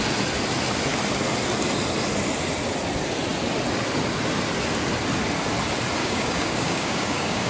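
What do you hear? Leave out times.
Snowmelt stream cascading over rocks, a steady loud rush of water.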